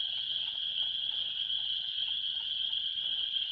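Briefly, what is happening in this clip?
Spring chorus of swamp frogs just out of hibernation: a dense, steady mass of high-pitched calling with a weaker, lower layer of calls beneath it.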